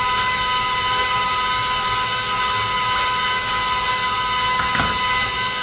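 A steady whining hum of several high tones runs throughout, under faint snips of scissors cutting paper; a sharp click about five seconds in as the scissors are set down on the counter.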